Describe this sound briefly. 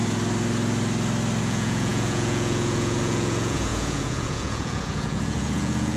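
22 horsepower Briggs & Stratton V-twin on a Huskee lawn tractor running steadily, its speed shifting a few times.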